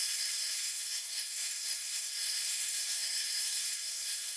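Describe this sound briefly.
Delta benchtop belt-and-disc sander running steadily while a small workpiece is sanded against it, trimming the piece down to fit.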